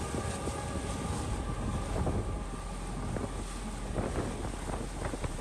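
Loud wind buffeting the microphone: a heavy low rumble with irregular gusty surges.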